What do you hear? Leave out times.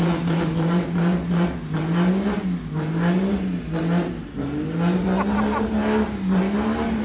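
A built 6.7 L Cummins diesel in a pickup, held at high revs through a long burnout in 4th gear, heard from inside the cab. The engine note stays high and steady but sags and recovers several times as the spinning rear tyres catch and slip, with a thin high whine riding on top.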